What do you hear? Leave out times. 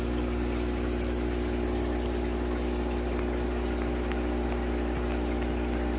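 Steady hum of aquarium equipment running, the tank's sump pump and filter, with a high, rapidly pulsing chirp over it.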